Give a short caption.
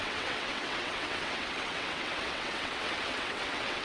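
Oxy-acetylene welding torch, its acetylene made from calcium carbide, hissing steadily as its flame melts aluminium into a broken oil drain-bolt hole.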